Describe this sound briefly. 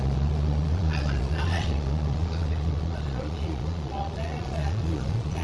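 Cabin sound of a 2019 New Flyer XD60 articulated diesel bus on the move: a steady low engine and drivetrain drone with road noise.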